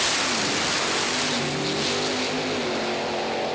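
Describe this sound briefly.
Two drag-racing cars launching and accelerating hard down the strip, the engines loud, their pitch dipping and climbing a few times as they pull away.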